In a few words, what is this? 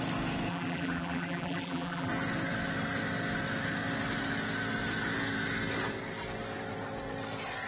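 dredge engine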